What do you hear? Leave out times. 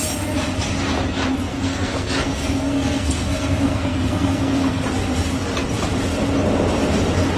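Freight train approaching and passing.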